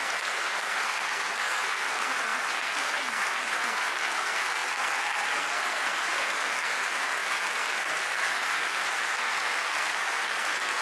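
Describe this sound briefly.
A large assembly of several hundred people giving a standing ovation: dense, steady clapping.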